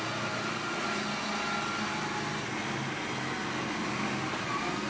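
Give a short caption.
The Fendt 211 Vario's three-cylinder 3.3-litre AGCO Power diesel running steadily under load while the front loader lifts and tips a grab of manure.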